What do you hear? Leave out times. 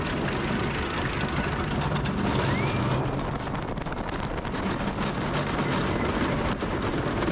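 Wooden roller coaster train running on its wooden track: a steady, loud clattering rumble of wheels on the track, which keeps up without a break.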